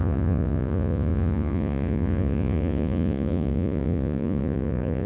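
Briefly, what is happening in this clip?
Road traffic with a vehicle engine running steadily close by, giving a continuous low hum over general road noise.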